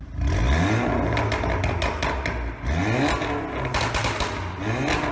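Volkswagen Golf R's turbocharged four-cylinder exhaust revved in three quick blips about two seconds apart, each rising in pitch and followed by rapid pops and crackles on the overrun. Before that, half a second of another engine running cuts off abruptly.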